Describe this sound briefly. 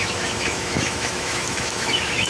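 Tangerine ringneck dove pecking at egg-and-vegetable mash in a glass bowl: scattered light taps and clicks of its beak, with faint high chirps in the background.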